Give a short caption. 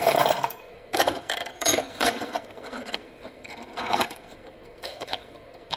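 Small metal hardware clinking and clattering as a hand rummages through a drawer of keys, screws and bits, a dense run of metallic clicks after a few faint scattered ticks.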